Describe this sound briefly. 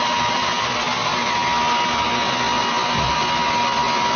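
Handheld hair dryer running steadily, blowing on a dog's wet fur: an even rush of air with a steady high whine from the motor.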